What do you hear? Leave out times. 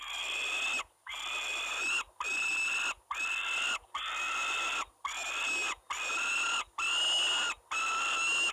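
Peregrine falcon nestlings screaming harshly while begging for food from the adult.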